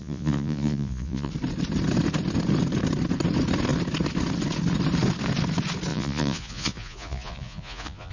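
Four-wheeled garden dump cart rolling and rattling over rough ground thick with dry leaves, with footsteps crunching through the leaves. The rolling rumble stops about two-thirds of the way through, leaving lighter leaf crunching.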